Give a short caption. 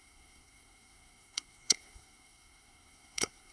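Mostly quiet.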